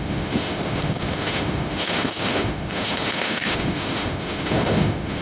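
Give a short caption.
Gerbil gnawing and tearing at the edge of a cardboard box.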